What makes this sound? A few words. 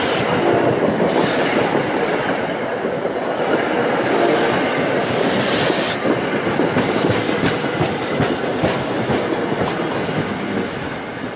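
train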